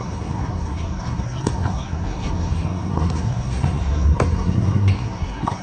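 Tennis ball struck back and forth with rackets in a rally: sharp pops roughly every one and a half seconds, two louder ones about 1.5 and 4 seconds in and fainter ones between, over a low rumble.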